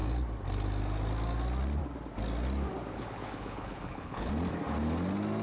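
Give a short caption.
Diesel engine of a modified 4x4 trial truck working hard in deep mud, revving up and down again and again as the driver pushes through the pit. Heavy low rumble throughout.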